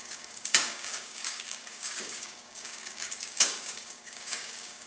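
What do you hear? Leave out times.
Metallic foil and cello lace crinkling and rustling in irregular bursts as foil poofs on wooden picks are handled and pushed into a styrofoam disc. A steady low hum runs underneath.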